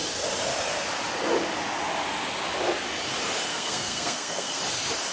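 Water spraying from a hose nozzle onto a car's bodywork as it is rinsed: a steady hiss.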